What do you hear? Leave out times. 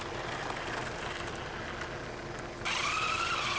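Small electric motor and plastic gearbox of a battery-powered toy RC jeep whining steadily as it drives, with its tyres rolling over rough concrete.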